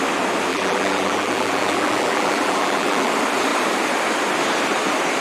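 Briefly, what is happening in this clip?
The flood-swollen Mohawk River rushing past: a steady, continuous noise of fast-moving floodwater.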